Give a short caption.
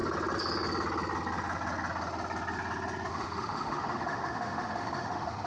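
Sonalika DI 745 III tractor's three-cylinder diesel engine running steadily.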